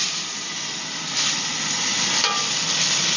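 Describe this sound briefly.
Cubes of chicken frying and sizzling in hot bacon grease in a cast-iron Dutch oven, with a metal spatula scraping against the pot now and then as it turns them.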